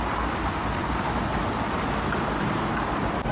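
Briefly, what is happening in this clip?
Steady rushing outdoor street noise of traffic on a wet road.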